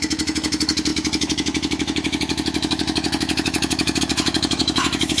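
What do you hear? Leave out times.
A small engine running steadily at a fast, even beat throughout, with a few faint clicks on top.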